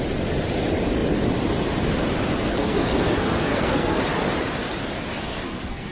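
Ocean surf washing onto a beach: a steady rush of waves that swells in the middle and eases off a little near the end.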